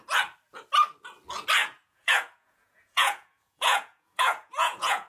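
Bullmastiff puppy barking, about a dozen short sharp barks, some in quick pairs.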